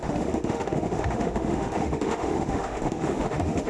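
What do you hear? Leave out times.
Skateboard wheels rolling over stone pavers with a steady rumble.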